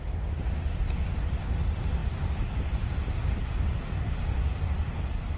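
Shinkansen high-speed train running past on an elevated viaduct: a steady rushing rumble that swells up at the start and eases off toward the end.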